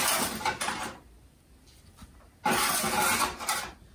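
Spatula scraping roasted squash and zucchini slices across a baking sheet: two scrapes of about a second each, the second starting about two and a half seconds in, with a short knock at the very end.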